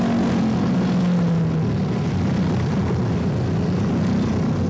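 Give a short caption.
A steady engine drone, unchanging in level, over outdoor background noise.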